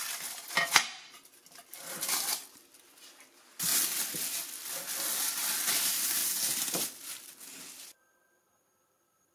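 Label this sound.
mini chopper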